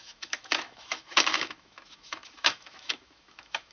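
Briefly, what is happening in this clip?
Irregular plastic clicks, knocks and short scrapes as an Acer Aspire 5742G laptop motherboard is pushed and pressed into place in its plastic base.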